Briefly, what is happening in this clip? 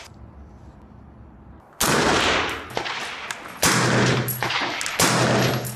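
Gear handling and a quick run of sharp metallic clicks as the POF P415 gas-piston AR-style rifle is handled and readied.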